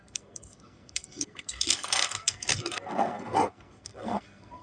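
Plastic pens and highlighters clicking and clattering against each other as they are handled and packed into a zippered pencil pouch, with a short zipper pull near the end.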